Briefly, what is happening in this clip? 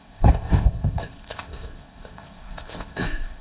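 Hand work on an RC truck's rear wheel hub while taking the wheel off: scattered clicks and taps of tools against plastic and metal parts.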